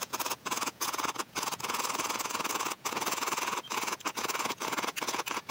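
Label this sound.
felting needle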